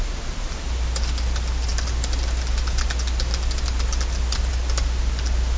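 Typing on a computer keyboard: a run of quick, irregular keystroke clicks as a web address is entered. A steady low hum sits underneath.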